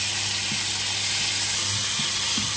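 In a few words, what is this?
water tap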